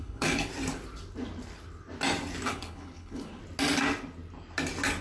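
A spoon stirring thick lemon pickle in a stainless steel pan, knocking and scraping against the pan several times, one to two seconds apart.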